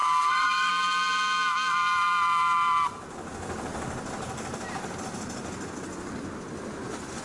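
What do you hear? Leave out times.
Chime train whistle, a chord of several tones, blown in three blasts.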